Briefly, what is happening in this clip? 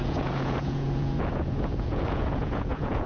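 Bass boat running across a lake under outboard power: wind buffeting the microphone over the rush of water along the hull, with a steady engine hum underneath.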